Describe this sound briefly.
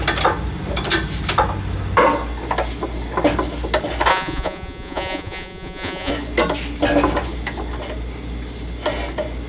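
Irregular metallic clicks and light knocks as a transmission jack is worked to raise an automatic transmission toward the engine.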